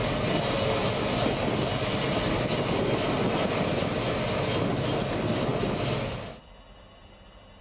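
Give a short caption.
Ajax DPC-600 gas compressor package heard close to its exhaust outlet and cooler outlet: a loud, steady rumble and rush of machinery.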